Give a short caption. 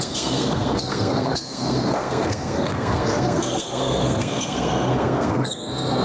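A basketball bouncing and thudding on a hardwood gym court during a pickup game, with players' voices and shuffling feet, echoing in a large hall.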